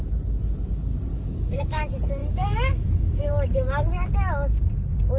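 Steady low road and engine rumble inside a moving car's cabin. About one and a half seconds in, a high-pitched voice with gliding pitch joins it for a few seconds, and comes back near the end.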